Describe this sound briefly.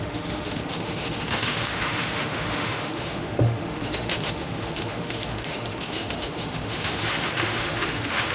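Hands crushing and crumbling a block of reformed glitter gym chalk: a continuous powdery crunching with many small crisp crackles.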